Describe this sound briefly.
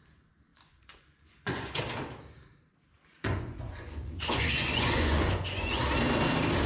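Power drill boring bolt holes in metal.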